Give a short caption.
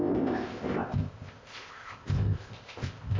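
Irregular scuffs, bumps and thuds of a person crawling across a stage floor and climbing onto a bench.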